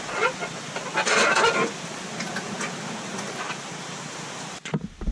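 Engine stand loaded with a Toyota 1JZ engine being wheeled across a concrete garage floor, its casters rolling and rattling over a steady hiss. The sound cuts off abruptly near the end and a couple of short knocks follow.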